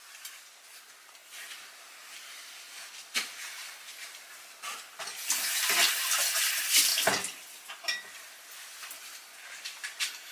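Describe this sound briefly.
Bacon and eggs frying in a non-stick pan.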